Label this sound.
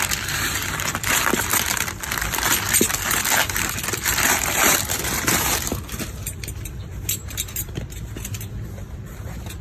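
plastic bag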